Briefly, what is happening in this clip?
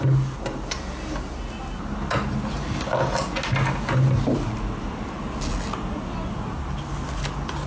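Desktop lever-operated binding hole punch working a block of notebook pages.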